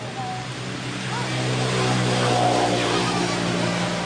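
A motor vehicle's engine passing by, a steady hum that swells to its loudest a little past the middle and then eases off.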